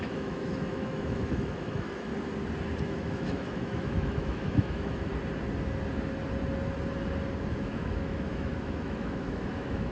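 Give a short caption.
Construction machinery running steadily: the low rumble of crane and heavy-equipment engines with a steady high-pitched whine over it, and a few low thumps.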